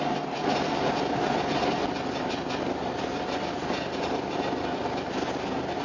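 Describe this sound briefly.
A ferry's engines and machinery droning steadily, with a constant hum and rattle over a rush of wind and water.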